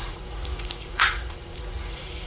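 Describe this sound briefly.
Warheads blue raspberry popping candy crackling in the mouth as it is eaten: faint scattered pops and ticks.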